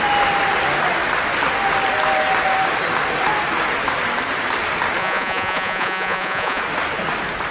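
Audience applauding steadily, the clapping slowly dying down toward the end.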